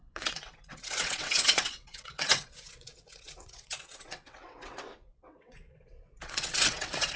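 Toy cars, metal chassis and plastic parts, clattering and rattling against each other in a plastic tub as a hand rummages through them. The clatter comes in bursts, with a short lull a little past the middle, and turns busier near the end.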